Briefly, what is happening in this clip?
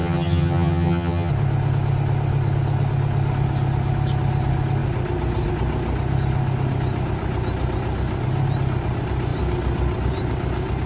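Crane truck's engine running steadily while its truck-mounted boom crane hoists a concrete foundation pile, the engine note shifting a few times as the crane works.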